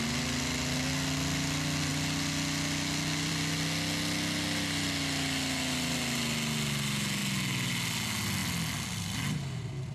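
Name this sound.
truck engine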